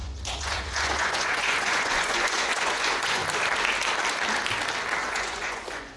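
Audience applauding for a string ensemble, starting as the last held note of the strings dies away in the first second. The applause tapers off near the end, with one sharp clap just before it stops.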